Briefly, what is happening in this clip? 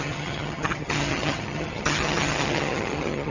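Kerala temple fireworks (vedikkettu): a dense, continuous barrage of bangs and cracks from bursting aerial shells.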